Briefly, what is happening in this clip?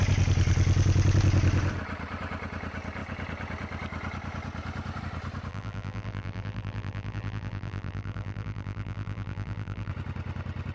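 Honda Transalp V-twin motorcycle engines running through aftermarket silencers.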